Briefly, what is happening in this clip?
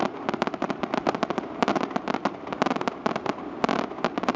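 Aerial fireworks display at full intensity: a dense, unbroken barrage of rapid bangs and crackling from many small shells bursting at once, with no pause.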